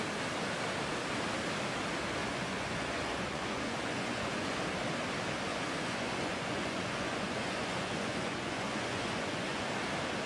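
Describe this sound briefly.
Whitewater rapids rushing through a narrow rock channel: a loud, steady roar of water.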